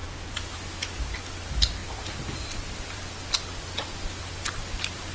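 Wet mouth clicks and smacks of someone chewing, irregular sharp clicks about once or twice a second, over a steady low electrical hum.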